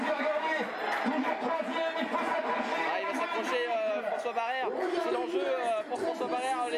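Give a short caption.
Men talking continuously, several voices overlapping, with crowd chatter behind.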